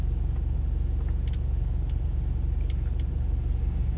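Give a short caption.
Steady low machine hum, with a few faint clicks now and then.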